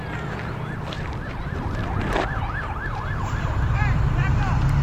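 A distant emergency-vehicle siren wailing in a fast, even rise-and-fall, about three cycles a second; a low rumble grows louder near the end.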